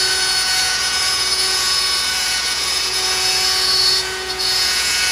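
Kobalt router spindle on a LowRider v4 CNC cutting through a stack of quarter-inch acrylic: a steady whine of several pitches over a hiss, dipping briefly a little past four seconds in.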